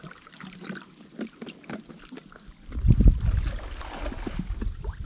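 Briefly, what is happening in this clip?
River water trickling and splashing, with many small clicks.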